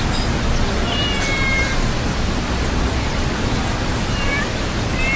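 A cat meowing faintly, twice, over a steady low background hum.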